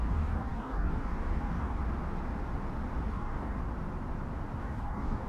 Lyeninski Rayon, Minsk, Belarus - under the bridge
7 August 2016, ~16:00